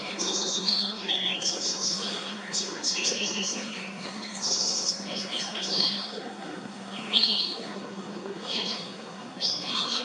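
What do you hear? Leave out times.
White-browed wagtail singing.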